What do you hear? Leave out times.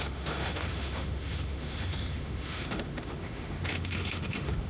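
Small gear being handled: scattered light clicks, clinks and short rustles.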